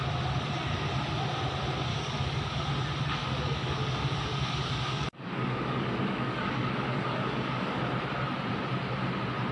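A steady mechanical hum with an even hiss over it, like a machine running nonstop. It breaks off for an instant about four and a half seconds in, then goes on unchanged.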